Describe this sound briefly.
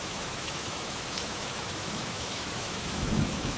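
Steady rain falling, with thunder rumbling low several times.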